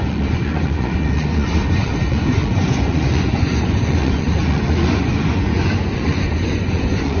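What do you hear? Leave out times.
Arizona Eastern Railway freight train's boxcars rolling past at a grade crossing, a steady loud rumble of wheels on rail.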